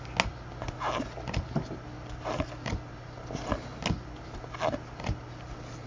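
Trading cards being handled and flipped through: irregular soft clicks and rustles, about a dozen, over a steady low hum.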